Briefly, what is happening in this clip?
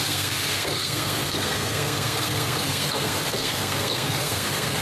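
Rice vermicelli and greens stir-frying in a wok over a gas burner: steady sizzling with the scrape and clatter of a metal spatula stirring the noodles.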